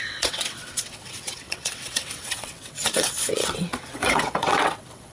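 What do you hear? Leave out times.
Makeup palettes and compacts being handled and sorted.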